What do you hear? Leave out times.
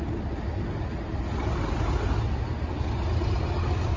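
Class 37 diesel locomotives, with English Electric V12 engines, running through a station.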